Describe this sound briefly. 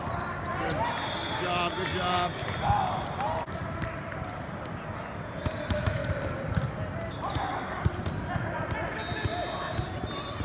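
Volleyballs being struck and bouncing on the court, a series of sharp smacks spread through the rallies, with players' shouts and background voices throughout.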